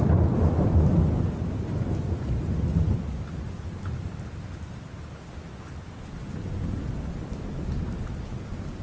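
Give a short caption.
Thunder rolling over steady rain.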